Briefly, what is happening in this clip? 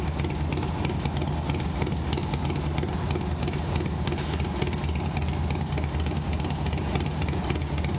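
Harley-Davidson Low Rider ST's Screaming Eagle 131 V-twin idling steadily on its first start after the stage 4 build, not yet dyno-tuned.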